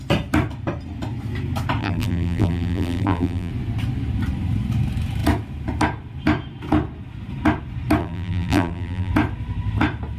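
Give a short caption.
Broad butcher's cleaver chopping mutton on a thick wooden chopping block.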